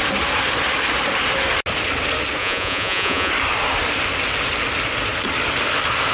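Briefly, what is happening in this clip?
Green onions and meatballs sizzling in a hot steel wok over a wood fire, with a metal ladle clinking and scraping against the pan a few times.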